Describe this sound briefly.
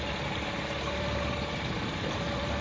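Small boat's outboard motor idling steadily, a low rumble with a thin steady hum over it.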